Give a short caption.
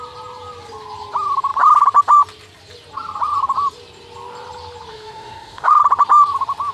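Zebra dove (perkutut) singing.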